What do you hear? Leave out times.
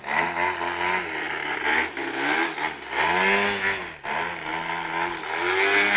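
Engine of an Edge 540 3D aerobatic RC model airplane, its pitch rising and falling over and over as the throttle is worked through hovers and aerobatic manoeuvres.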